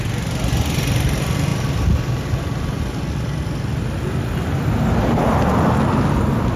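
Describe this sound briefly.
Street traffic passing over a steady low rumble.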